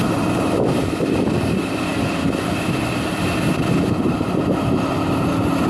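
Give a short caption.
John Deere 9560 STS combine's six-cylinder turbo diesel engine running steadily, with a steady whine above the engine note.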